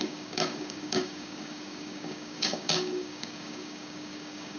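Pin-tumbler challenge lock being picked with a tension wrench and pick: sharp, scattered clicks as pins set and catch on the lock's serrated pins, about seven in all, the loudest two close together a little before three seconds in.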